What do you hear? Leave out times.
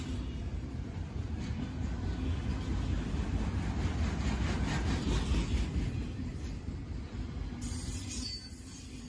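Freight train of autorack cars rolling past close by.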